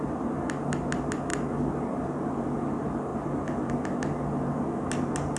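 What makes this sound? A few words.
keychain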